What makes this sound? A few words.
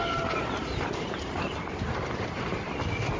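goat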